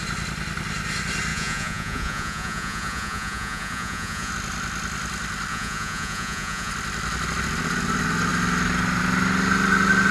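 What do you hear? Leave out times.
ATV engine running steadily at low speed.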